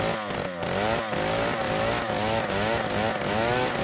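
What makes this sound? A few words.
chainsaw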